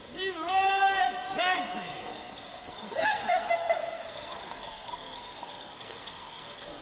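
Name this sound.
splash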